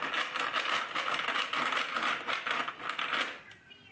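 Plastic baby activity-center toy clattering and rattling as its spinner and beads are worked by hand, a dense run of clicks that stops about three and a half seconds in.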